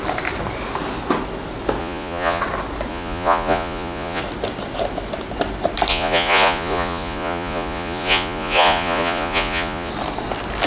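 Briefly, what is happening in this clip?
Hands handling a stack of Weiss Schwarz trading cards and a small cardboard booster box: scattered light rustles, taps and clicks.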